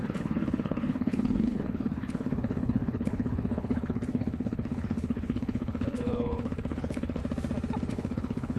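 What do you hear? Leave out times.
Quad bike (ATV) engine running under way on a bumpy dirt trail, with many sharp rattles and knocks.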